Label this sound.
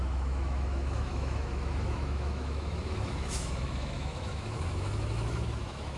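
truck engine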